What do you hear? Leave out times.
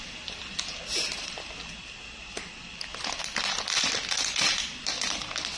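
A woman coughing several times in short, sudden bouts, the cough of someone unwell. Light rustling and clicking follow later.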